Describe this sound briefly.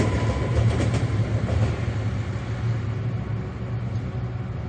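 Hamburg S-Bahn electric train pulling out of the station.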